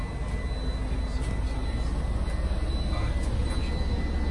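Scania coach's diesel engine idling steadily, heard as a low rumble inside the cabin, with a faint steady high-pitched whine over it.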